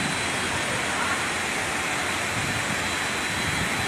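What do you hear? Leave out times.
Loud, steady rush of fast-flowing floodwater and pouring rain, an even noise with no pitch.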